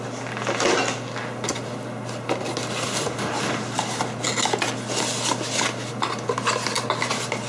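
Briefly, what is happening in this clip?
Cardboard packing and boxed hardware being handled and pulled out of a shipping carton: irregular rustling, scraping and small knocks.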